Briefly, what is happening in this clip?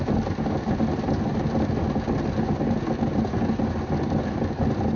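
Rain hitting a car's roof and windshield, heard from inside the car as a dense, steady patter.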